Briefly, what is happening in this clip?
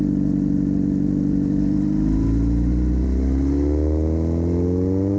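Suzuki GSX-R1000 K8 inline-four running through an aftermarket Cobra dual exhaust while riding.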